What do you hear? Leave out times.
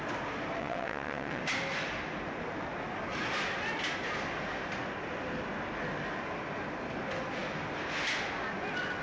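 Factory chain conveyor with large spoked gear wheels running, a steady dense clatter and rattle with frequent sharp knocks.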